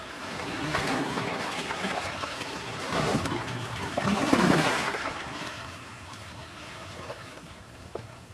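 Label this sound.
aquarium bubbling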